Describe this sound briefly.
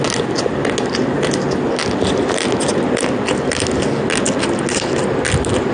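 Person chewing a mouthful of raw long-grain basmati rice.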